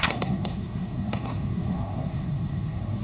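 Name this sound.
computer clicks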